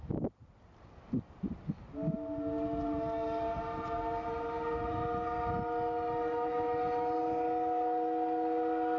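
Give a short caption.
Steam whistle of the Minne Ha Ha paddlewheel steamboat sounding one long chime blast of several notes at once.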